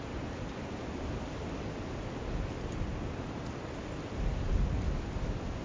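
Steady outdoor rushing noise of wind, with a low gust of wind buffeting the microphone for about a second past the middle.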